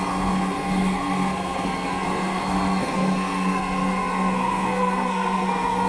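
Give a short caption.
Dhaka Metro Rail electric train running along the elevated line, heard from inside the car.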